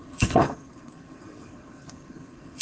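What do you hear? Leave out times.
Electrical tape being pulled off the roll and wrapped by hand around soldered wire joints.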